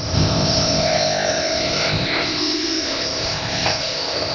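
Electric RC helicopter (Mikado Logo XXtreme) in flight: the motor and rotor blades give a steady whine whose pitch shifts up and down as it manoeuvres.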